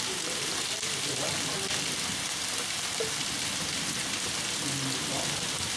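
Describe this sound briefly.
Steady rain during a thunderstorm, an even hiss.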